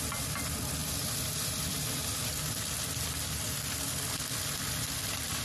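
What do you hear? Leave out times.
Chopped onion and cherry tomatoes sizzling as they fry in a nonstick pan, stirred with a wooden spatula.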